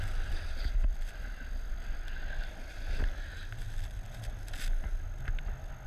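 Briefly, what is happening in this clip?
Wind rumbling on the microphone of a pole-held camera while snowboarding downhill, with the snowboard scraping over snow and occasional knocks.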